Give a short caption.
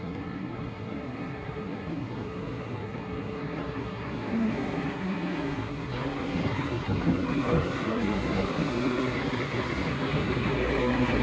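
Volvo EW145B wheeled excavator's diesel engine running, its pitch rising and falling as the revs change.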